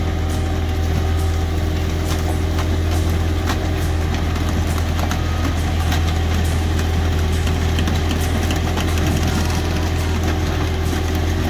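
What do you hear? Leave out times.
Mobile car crusher's engine running steadily, with a deep hum, as its hydraulic lid presses down on a stack of cars. Scattered cracks and pops come through as the cars give way.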